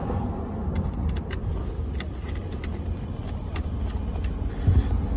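Small metal clicks and taps of a screwdriver working the bolts of a steering wheel's paddle-shifter and button mount, over a steady low rumble. A heavier thump comes about four and a half seconds in.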